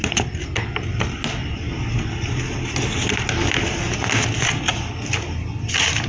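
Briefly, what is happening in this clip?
Paper sheets rustling and crinkling as they are unfolded and handled, in irregular bursts of crackles.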